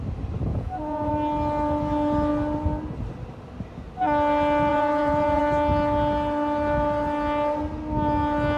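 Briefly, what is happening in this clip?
Diesel locomotive air horn sounding a short blast.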